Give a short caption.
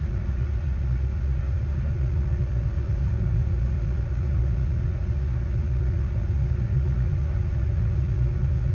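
Malibu Flightcraft towboat's inboard engine running steadily at speed under the rush of water spray from bare feet skimming the surface.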